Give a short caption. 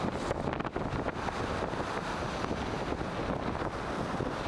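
Strong wind buffeting the microphone.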